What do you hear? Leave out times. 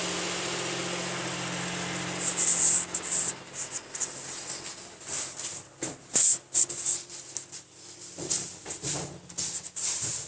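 Hand rubbing and scraping wet cement along the base of a ceramic toilet on a tile floor, in irregular short scratchy strokes.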